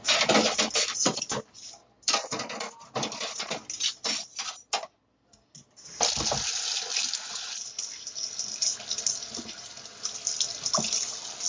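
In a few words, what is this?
kitchen tap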